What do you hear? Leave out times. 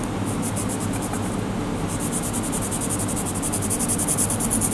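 Hand-held nail file rasping across a fingernail in quick back-and-forth strokes, with a steady low hum underneath.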